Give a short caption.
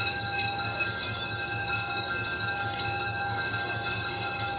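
EMD SW9 switcher locomotive's 12-cylinder EMD 567 diesel engine running steadily at low throttle, an even throb with a steady high whine over it.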